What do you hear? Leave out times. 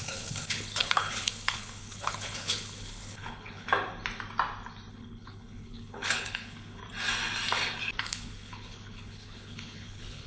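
Donuts deep-frying in a pan of hot oil, a steady sizzle and bubbling, with metal tongs clicking and scraping against the pan as they are turned.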